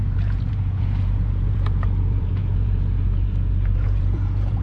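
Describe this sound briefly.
Yamaha WaveRunner jet ski's engine idling, a steady low hum, with scattered small knocks and clicks on top.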